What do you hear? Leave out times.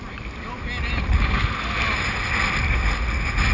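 River water rushing and splashing around a whitewater kayak on a swollen river, with paddle strokes and wind buffeting the microphone.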